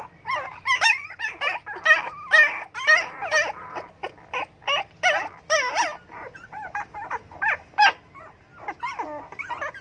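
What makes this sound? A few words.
puppy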